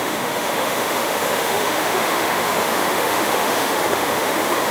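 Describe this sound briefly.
Fast, high-running mountain stream rushing over boulders and small cascades: a loud, steady rush of white water.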